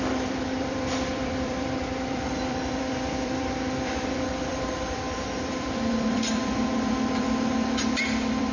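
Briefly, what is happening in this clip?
An electric machine running with a steady low hum.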